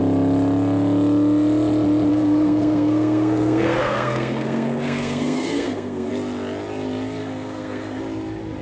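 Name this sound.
race car engine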